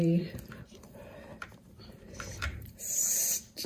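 Game of Life board game play: light taps and clicks of the plastic pieces on the board, with a brief high, hissy rattle a little after three seconds.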